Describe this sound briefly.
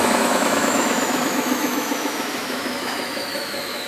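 Belt-and-disc sander running.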